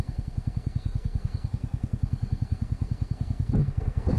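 Side-by-side utility vehicle's engine idling nearby, a steady low chugging of about ten pulses a second, with a couple of knocks near the end.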